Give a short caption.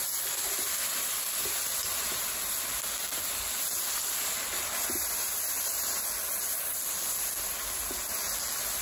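Chicken pieces sizzling in oil in an enamelled steel pan, a steady frying hiss with occasional light clicks as a spatula stirs them.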